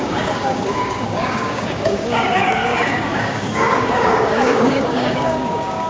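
Dogs barking amid a babble of people's voices at a dog show, the chatter and barks growing louder about two seconds in.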